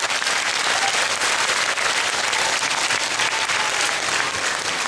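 Audience applauding steadily, a dense hall full of hand claps.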